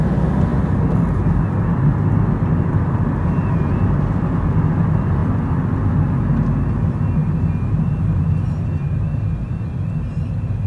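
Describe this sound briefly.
Car driving along a road: steady low engine and tyre rumble.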